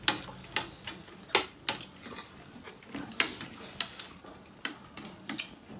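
Eating at a table: a dozen or so irregular, sharp clicks and smacks from spoons and forks on plates and from chewing mouths, two of them louder than the rest.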